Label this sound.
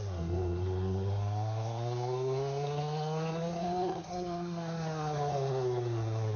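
car exhaust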